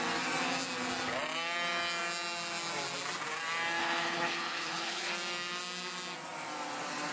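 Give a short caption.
A pack of liquid-cooled Chinese minimoto engines racing on a circuit, small two-strokes revving high. The pitch climbs as the bikes accelerate and drops as they pass, over and over, with a steady low hum underneath.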